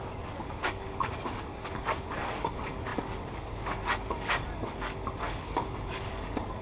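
Tennis rally on a clay court: a series of sharp racket strikes on the ball, the loudest about five and a half seconds in, with players' feet scuffing on the clay between shots.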